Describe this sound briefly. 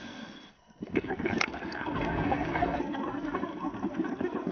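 Scuba diver breathing through a regulator underwater: a short hiss on each inhale and a long rush of exhaled bubbles, in a regular cycle of about five breaths.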